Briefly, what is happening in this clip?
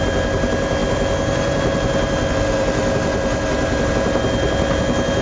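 Helicopter in flight heard from inside the cabin: a steady deep rotor drone with several constant whines above it, one of them high-pitched.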